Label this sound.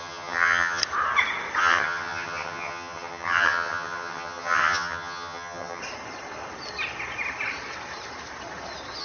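animal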